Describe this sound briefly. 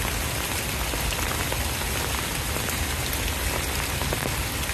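Steady rain falling on leaves and the ground.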